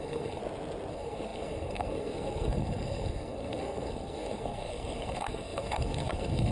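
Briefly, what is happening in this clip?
Mountain bike riding fast over a dirt singletrack.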